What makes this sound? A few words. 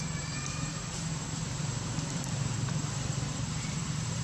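ambience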